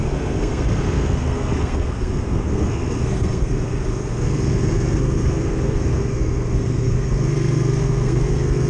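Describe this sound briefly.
Adventure motorcycle engine running steadily under way, its note shifting up and down a few times, over a constant rush of noise.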